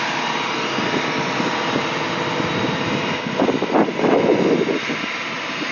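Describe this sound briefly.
Potato harvester running with a heavy low rumble and steady machine tones.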